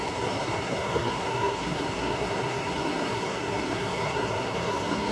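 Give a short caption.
Hair dryer running steadily, drying a wet chinchilla's fur: an even rush of air with a steady whine.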